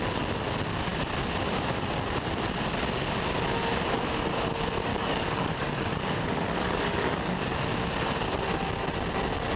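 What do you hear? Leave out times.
Motorcycle cruising at steady highway speed: a heavy rush of wind and road noise over the microphone, with a steady engine note underneath that drifts slightly in pitch.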